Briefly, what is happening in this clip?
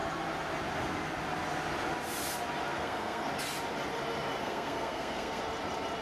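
Class 66 diesel freight locomotive, with its EMD two-stroke V12 engine, approaching and passing close by. The engine's drone falls in pitch as it goes past.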